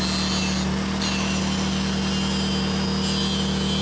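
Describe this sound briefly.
Corded angle grinder cutting through steel rebar in a concrete footer.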